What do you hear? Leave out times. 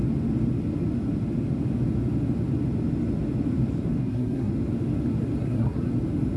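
Steady cabin noise inside a Boeing 737 airliner on its descent: the deep, even rumble of the engines and airflow.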